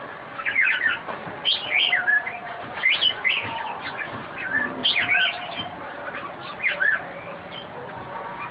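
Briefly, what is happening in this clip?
Red-whiskered bulbul singing.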